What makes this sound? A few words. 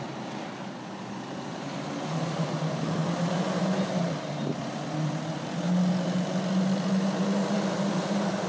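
tractor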